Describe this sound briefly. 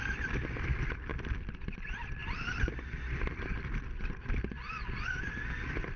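RC race car's electric motor heard from a camera mounted on the car.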